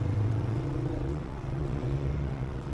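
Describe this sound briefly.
A motor vehicle's engine running steadily, a low pitched hum that comes in abruptly and holds without revving.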